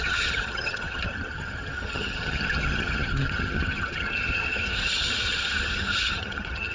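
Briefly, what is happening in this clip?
A scuba diver breathing through a regulator underwater.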